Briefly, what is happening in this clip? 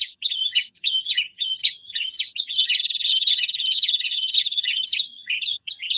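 Small songbirds chattering in a dense, agitated chorus of rapid chips and trills, the noisy calls that bird-catchers play as a lure to draw other small birds in. The chattering runs on almost without pause.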